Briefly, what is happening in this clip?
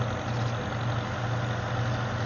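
Zetor 7211 tractor's four-cylinder diesel engine running steadily while it hauls loaded grain trailers, a constant low drone.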